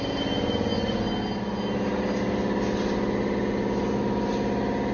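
Cummins diesel engine of a Dodge Ram 2500 idling steadily with an even, slightly pulsing hum.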